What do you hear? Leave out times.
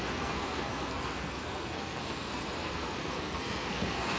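Small waves breaking and washing up the sand at the water's edge.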